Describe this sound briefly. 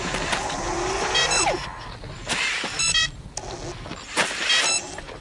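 Humanoid robot's servo motors whining in short rising glides amid mechanical clatter.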